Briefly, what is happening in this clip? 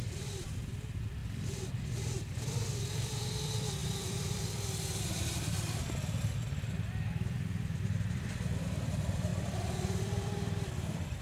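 Racing snowmobile engines running and revving on a snocross track.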